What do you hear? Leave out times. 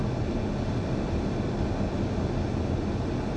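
Steady vehicle running noise, a continuous rumble and hiss.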